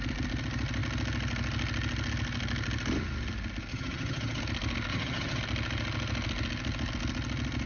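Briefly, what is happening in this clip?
Ducati 1198's L-twin engine idling through a Termignoni exhaust with a steady, loud, lumpy pulse.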